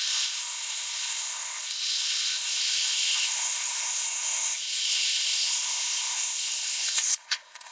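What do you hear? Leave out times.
Power saws cutting pine: a miter saw crosscutting boards into short blocks.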